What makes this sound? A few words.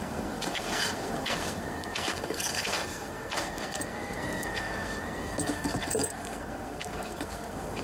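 climbing gear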